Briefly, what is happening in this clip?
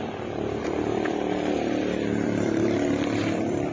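A motor vehicle drives past on the road.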